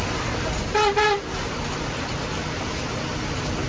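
Steady engine and road rumble of a moving bus heard from inside the cabin, with a vehicle horn giving two short toots about a second in.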